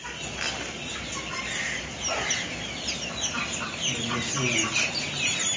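A brood of chicks peeping, with many short, high, falling calls overlapping.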